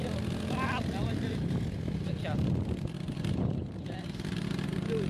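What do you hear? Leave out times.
A motorcycle engine runs steadily at riding speed, a low hum under rough, gusty wind noise on the phone's microphone.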